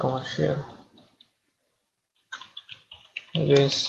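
Computer keyboard typing: a short run of key clicks about two and a half seconds in, between stretches of speech.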